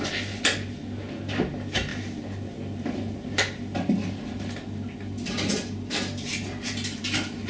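Light plastic clicks and taps, scattered and coming more often in the second half, as plastic glazing packers are handled and pushed into the gap between a uPVC door panel and its frame.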